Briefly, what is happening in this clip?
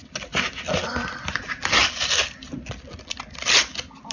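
Cardboard backing of a Pokémon card blister pack being torn apart by hand, in a series of short rips with brief pauses between them.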